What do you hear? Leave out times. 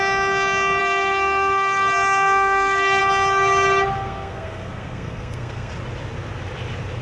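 SM42 diesel-electric shunting locomotive sounding its horn.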